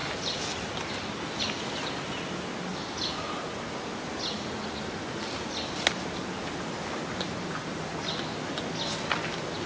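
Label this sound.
outdoor ambience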